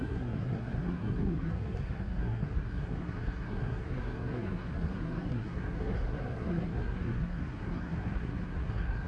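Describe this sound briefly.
Steady cabin noise inside an Airbus A380 in flight: a constant low rush of engine and airflow noise with a faint steady hum.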